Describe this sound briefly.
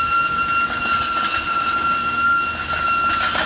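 Diesel engines of a squash harvester and a forklift running steadily.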